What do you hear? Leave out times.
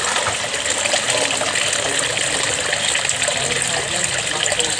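Swimming-pool water trickling and lapping steadily, with no distinct splashes.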